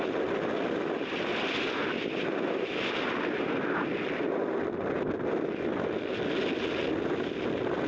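Wind rushing over the camera microphone in paraglider flight, a steady roar with uneven gusty surges throughout.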